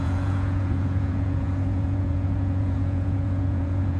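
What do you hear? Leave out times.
Single-deck bus heard from inside the passenger saloon while cruising at a steady speed: a constant low drivetrain hum with a steady tone above it, and road noise that swells faintly a few times.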